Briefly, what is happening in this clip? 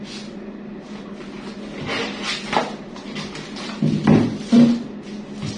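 Books and papers handled and set down on a wooden desk and shelf: scattered knocks and rustles.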